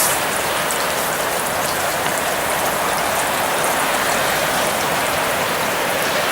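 Steady rain falling, an even rushing hiss with faint scattered drips.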